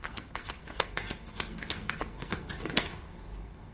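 A deck of tarot cards shuffled by hand: a quick run of soft card flicks and clicks, with one sharper snap about three seconds in.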